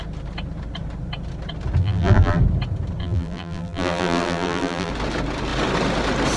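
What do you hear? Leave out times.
Rain falling on a car, heard from inside the cabin.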